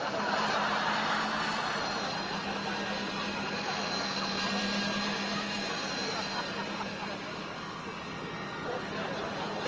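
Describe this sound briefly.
Small electric motor of a remote-control toy boat whining steadily on the water.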